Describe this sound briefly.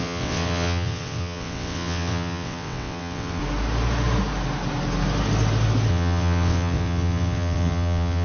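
Jaguar E-Type engine running steadily at low revs.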